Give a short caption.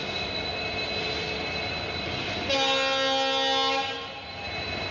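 Arriving express train at a station: a steady rumble and hum.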